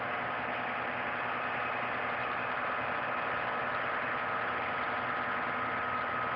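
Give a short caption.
An engine running steadily at idle, a constant low hum with a steady high whine over it.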